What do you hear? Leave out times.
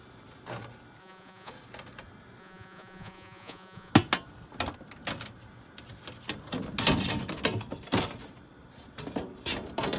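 Scattered clicks, clacks and rattles of a solar oven being opened: a strap and latches undone and its folding metal reflector panels swung out into place.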